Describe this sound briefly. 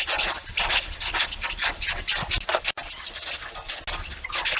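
Irregular scratching and rubbing handling noises from hands moving metal and wooden parts.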